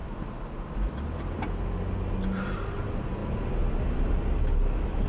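A car's engine and road rumble heard from inside the cabin as it pulls away from a stop, growing louder.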